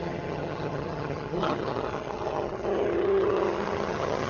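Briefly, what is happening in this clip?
Nissan GT-R R35's twin-turbo V6 with a Fi valvetronic cat-back exhaust and catless downpipes, accelerating hard through the gears. The engine note climbs with each pull and drops at each shift.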